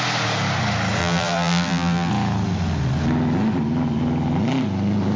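Subaru Impreza rally car's turbocharged flat-four engine at high revs as the car approaches and passes close by. In the second half the pitch dips and rises a few times as the throttle is lifted and reapplied through the bend.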